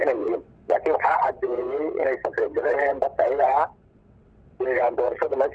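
Speech only: a man talking in Somali, in phrases with short pauses.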